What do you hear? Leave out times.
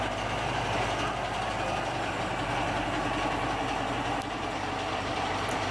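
Diesel engine of a small DR class 102 shunting locomotive running at a low, steady note as it rolls slowly past.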